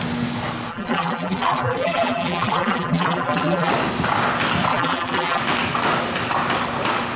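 Thoroughbred show jumper's hoofbeats cantering on soft indoor arena footing, a quick uneven run of strikes, with voices faintly behind.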